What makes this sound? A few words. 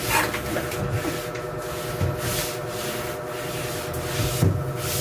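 cloth wiping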